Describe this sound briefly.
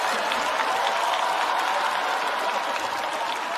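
Studio audience applauding a joke.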